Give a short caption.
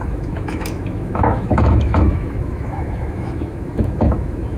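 Milk poured into a hot roux of flour and oil in a nonstick pan.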